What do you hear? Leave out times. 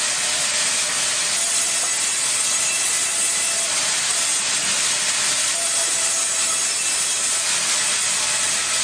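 Large band saw running and ripping through a log: a loud, steady hiss of the blade in the wood, with a faint steady tone over it.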